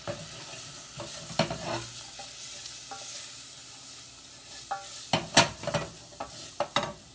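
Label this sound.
frying pan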